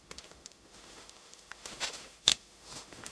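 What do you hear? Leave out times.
Irregular rustling and crackling of leaf litter, moss and twigs as a mushroom picker in rubber boots steps through the undergrowth and reaches down to pick chanterelles.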